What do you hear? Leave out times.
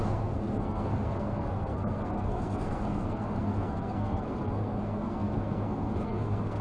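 Vehicle interior noise while cruising on the highway: a steady low engine drone under constant road and tyre noise, heard from inside the cab.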